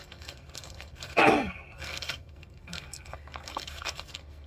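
Packaging and small items being handled: rustling, crinkling and light clicks, with one short, loud sound about one and a half seconds in that slides down in pitch.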